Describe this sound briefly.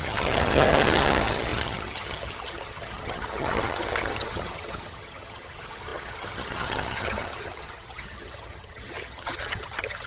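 Sea waves washing against rocks.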